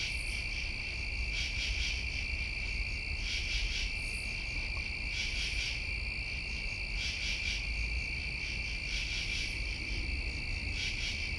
night insects in my mothers yard, abington, ma
insects and a distant train recorded in the side yard of my mothers house in abington, ma, on the south shore outside of boston
Abington, MA, USA, 18 September